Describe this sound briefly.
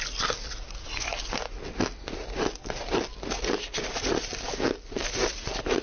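Shaved ice being chewed, close-miked.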